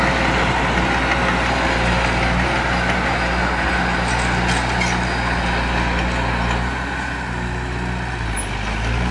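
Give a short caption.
Komatsu crawler bulldozer's diesel engine running steadily as the machine works fill.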